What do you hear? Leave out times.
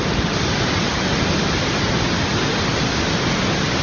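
Iguazu Falls and the rapids above them: a heavy volume of water rushing and pouring over the falls in a steady, unbroken rush.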